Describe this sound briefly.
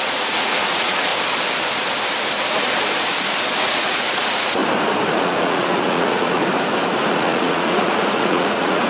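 Rushing water.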